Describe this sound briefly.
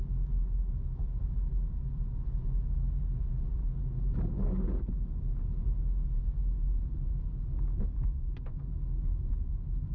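Car cabin noise while driving in the rain: a steady low rumble of the car on a wet road.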